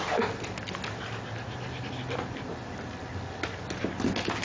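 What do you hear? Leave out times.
An 11-week-old Scottish Terrier puppy panting and scuffling as it wrestles a stuffed toy, its claws clicking on a wooden floor.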